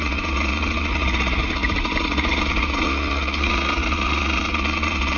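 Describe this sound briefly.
KTM 200 two-stroke dirt bike engine running at a steady cruise, with wind buffeting the mount-mounted microphone.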